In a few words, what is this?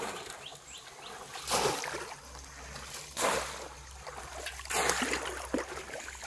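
water splash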